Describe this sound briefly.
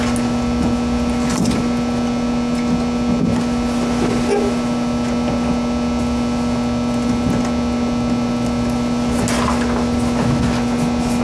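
Steady electrical hum.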